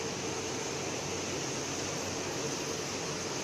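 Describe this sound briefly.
Steady machinery noise of a running hot-air caramel popcorn production line, conveyors and popping equipment in operation: a constant hum with a high hiss over it.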